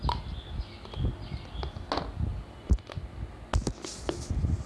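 Crunching bites into a dry piece of multani mitti (fuller's earth clay) dipped in chalk paste, and chewing: several sharp crunches, the loudest about three seconds in, over low chewing sounds close to the mouth.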